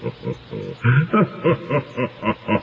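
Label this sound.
laughter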